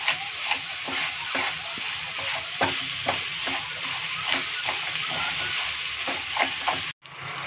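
Wooden spatula scraping and pressing grated boiled potato and sugar around a frying pan over a steady sizzle of hot ghee, in strokes about twice a second, as the sugar cooks down to melt. The sound cuts out briefly near the end.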